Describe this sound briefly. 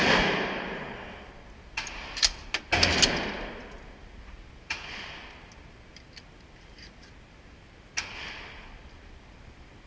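Gunshots echoing through an indoor shooting range.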